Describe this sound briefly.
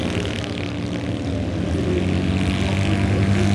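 Several Citroën 2CV racing cars' air-cooled flat-twin engines buzzing at once, revving up and down as they race.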